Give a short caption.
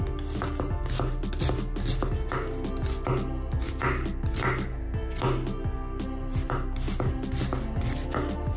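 Chef's knife dicing an onion on a wooden cutting board.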